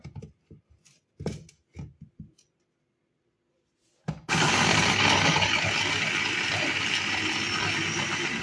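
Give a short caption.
Scattered plastic knocks and clicks as the electric mini chopper's bowl and motor top are handled and fitted together.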